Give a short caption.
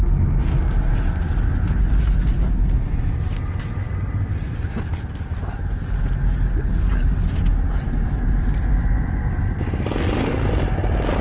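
Irbis Dingo T150 compact snowmobile's small engine running under load while driving through deep snow.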